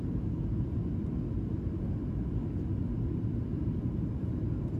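Steady low rumble of a Boeing 737-800's cabin on approach, from the engines and the airflow heard from a window seat, with no change or clunk through it.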